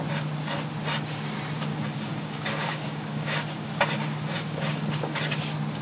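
Sharpie marker writing on paper: a series of short, faint pen strokes, with a steady low hum behind them.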